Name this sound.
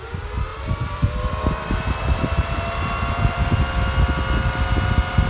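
cooling fan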